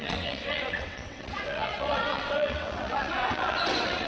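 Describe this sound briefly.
Players' shouts and calls echoing in a large sports hall during indoor ultimate frisbee play, with footfalls and short sharp knocks on the wooden court.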